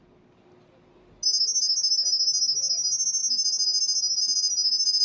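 Smartphone speaker playing an IP camera app's sound-wave Wi-Fi pairing signal: a rapid, high-pitched warble of tones flicking between a few pitches, starting about one and a half seconds in. The phone is sending the network name and password to the camera as sound.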